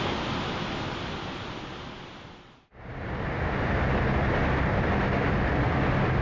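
Steady room noise, an even hiss with a low hum underneath. It fades away about two and a half seconds in, then fades back up and holds steady.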